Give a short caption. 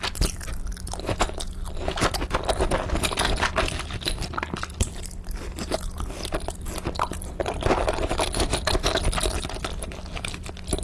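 Close-miked chewing of raw salmon sashimi and rice: continuous wet mouth clicks and squelches, loud throughout.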